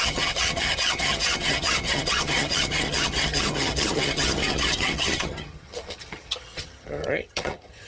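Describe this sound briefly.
Hacksaw cutting through PVC pipe with quick, even back-and-forth strokes, sawing the pipe off above a glued fitting.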